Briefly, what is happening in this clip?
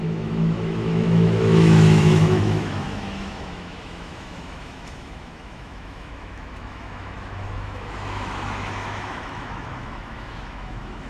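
Street traffic: motor vehicles passing close by over a steady background of traffic noise.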